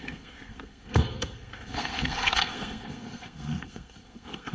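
Handling noises inside a car: one sharp knock about a second in, a few lighter clicks around it, and a short rustle near the middle.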